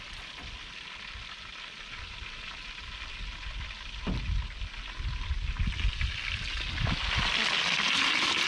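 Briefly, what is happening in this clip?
Squid deep-frying in hot oil in a pot on a portable gas camp stove.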